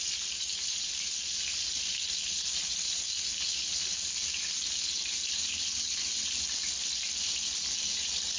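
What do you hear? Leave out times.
Flour-and-cornmeal-breaded porgy fillets frying in hot oil in a skillet: a steady sizzle.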